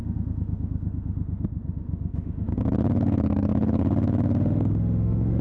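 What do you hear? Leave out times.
Triumph Scrambler 1200 XC's 1200 cc parallel-twin engine running under the rider.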